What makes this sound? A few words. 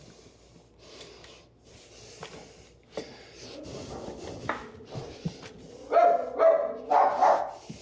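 dog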